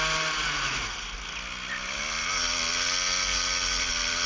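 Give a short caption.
Go-kart engine heard from the driver's seat, its pitch climbing steadily as the kart accelerates.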